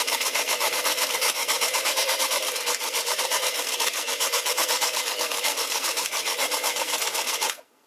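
Vireneli toy sewing machine running under its small electric motor, which drives the handwheel through a friction wheel: a steady motor whirr with a rapid, even clatter of the needle mechanism. It stops suddenly about a second before the end.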